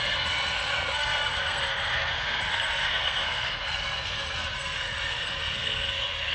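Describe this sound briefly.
Electric caulking gun running steadily with an even motor whine as it pushes a bead of thick windshield urethane out of the cartridge.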